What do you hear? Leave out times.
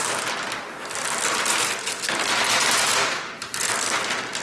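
Flat glass decorative gems rubbed and shuffled together by hand on a wooden tabletop.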